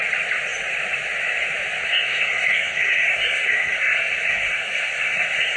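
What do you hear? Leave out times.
Nightingale singing.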